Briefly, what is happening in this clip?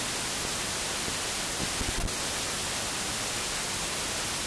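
Loud, steady static hiss fills the sound track with no speech, the sign of a lost audio feed or recording fault.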